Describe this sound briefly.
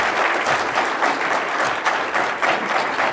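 Audience applauding, many hands clapping, starting a moment in and holding steady.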